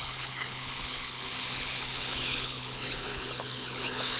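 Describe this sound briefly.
Kyosho Blizzard RC snowcat's electric motor and gearbox whirring steadily as its tracks drive it up a snow hill.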